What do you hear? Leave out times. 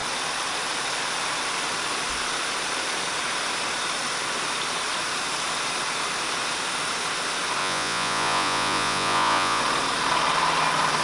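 Mist coolant spraying with a steady hiss over a running DoAll milling machine, its cutter taking a cut in a steel drill-rod lock part.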